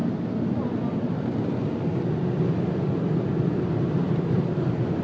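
Steady road, wind and engine noise inside a car's cabin while driving at motorway speed.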